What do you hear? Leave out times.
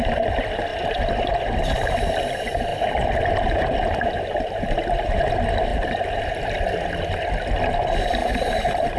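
Underwater noise heard through a waterproof camera housing: a steady, muffled rush and gurgle of water and air bubbles from divers' breathing gear.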